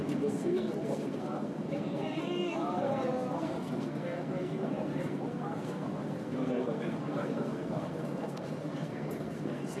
lyon - biennale d'art contemporain, stano filko preview
Lyon, France, 13 September